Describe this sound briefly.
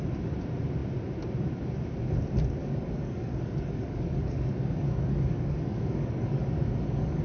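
Car cabin noise while driving: a steady low rumble of engine and tyres on the road, with a few brief low thumps.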